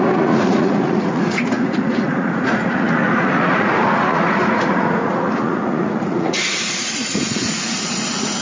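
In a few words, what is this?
air hiss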